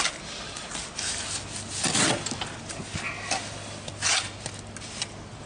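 Steel trowel scraping and slapping wet mortar onto a concrete block in a few short strokes, the loudest a little over two seconds in.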